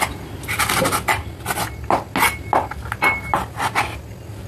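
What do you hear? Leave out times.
Cleaver slicing elephant apple on a wooden cutting board: a run of sharp knocks as the blade cuts through the fruit onto the board.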